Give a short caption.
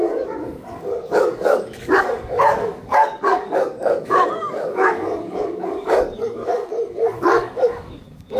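Shelter dogs barking, many barks in quick succession.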